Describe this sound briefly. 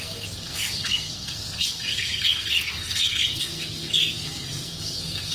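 A cage of budgerigars chattering: many short, sharp chirps and warbling calls, over a steady low hum.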